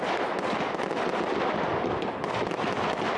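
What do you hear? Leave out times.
Professional fireworks display: a continuous barrage of shells bursting with deep bangs.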